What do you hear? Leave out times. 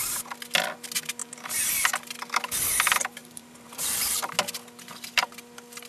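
A cordless drill-driver runs in short bursts, driving screws into a white chipboard cabinet carcass during assembly. Between the runs there are knocks and clatter from the panels being handled on the bench, over a faint steady hum.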